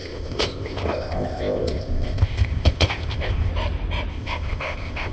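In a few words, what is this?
dog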